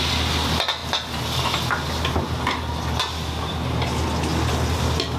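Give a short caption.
Fried rice being stir-fried in a wok: a metal ladle knocking and scraping against the wok many times over a steady sizzle, with a steady low hum underneath.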